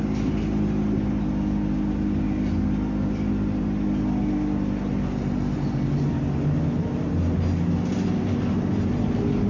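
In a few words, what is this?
trolleybus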